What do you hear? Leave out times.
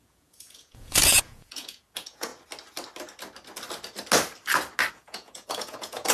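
Unpacking a glass table top: corrugated cardboard and foam-sheet wrapping rustling and crinkling as they are unrolled and pulled away.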